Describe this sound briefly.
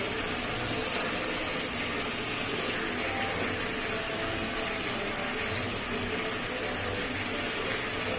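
Black pomfret pieces frying in hot oil in a wok: a steady, even sizzle.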